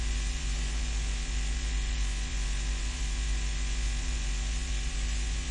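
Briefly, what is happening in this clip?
Steady electrical mains hum, a low drone with a constant hiss above it.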